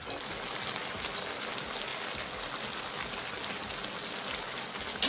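Fish-and-vegetable broth bubbling at a boil in an aluminium wok: a dense, steady crackle of small pops. One sharp click comes near the end.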